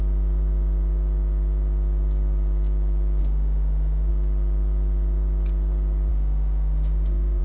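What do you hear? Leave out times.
Steady, loud electrical mains hum with a stack of overtones above it. A few faint, scattered ticks come from a metal tool picking at solder joints on a circuit board.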